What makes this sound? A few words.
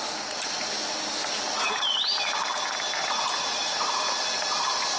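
insects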